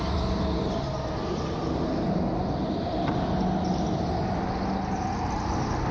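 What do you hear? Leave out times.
Go-kart running hard round an indoor track, heard from on board, its motor note rising and falling again and again as it brakes and accelerates through the corners.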